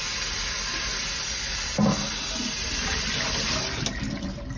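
Kitchen faucet running water over a stainless steel pot being rinsed in the sink. There is a short knock about two seconds in. The water stops about four seconds in, and a sharp click follows near the end.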